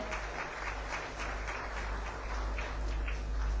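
Audience applauding, a dense spatter of many hands clapping that swells slightly toward the end.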